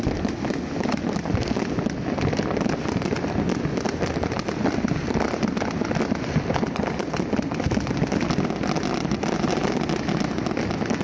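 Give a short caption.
Many fireworks and firecrackers going off at once: a dense, unbroken crackle and popping with no pause.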